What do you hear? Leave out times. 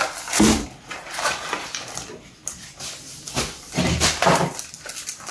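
A boxed chocolate assortment being cut open with a knife and unpacked: intermittent crinkling and rustling of wrapping and cardboard.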